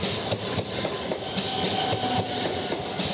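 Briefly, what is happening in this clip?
PKP Intercity ED160 (Stadler FLIRT) electric multiple unit coming through the station.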